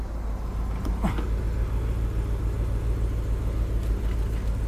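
Supercharged V8 of a Ram TRX pickup running steadily at low revs: a low, even rumble.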